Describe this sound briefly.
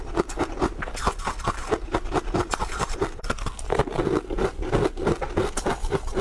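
A person chewing crisp, flaky pastry close to a clip-on microphone: a dense, continuous run of small crunches and crackles.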